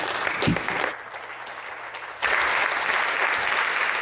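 Legislators applauding at the end of a speech: a few scattered claps and a low thump, then, about two and a half seconds in, steady massed applause starts suddenly.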